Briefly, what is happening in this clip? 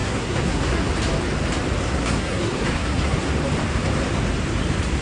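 A mass of live fish and water pouring down a stainless-steel unloading chute: a steady, loud rushing splash, with a few sharp ticks over it.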